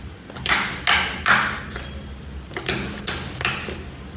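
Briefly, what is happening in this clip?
Fingers pressing and poking into a soft, glossy blue glitter slime, making sharp, sticky clicks and pops.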